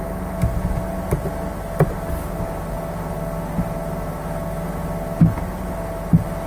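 Scattered computer keyboard and mouse clicks: a few light clicks while numbers are typed in, then a louder single click about five and a half seconds in and one more just after. A faint steady hum runs beneath.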